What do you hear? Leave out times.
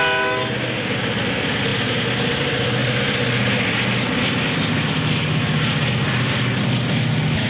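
Two Canadian Pacific diesel freight locomotives passing close by, engines droning steadily.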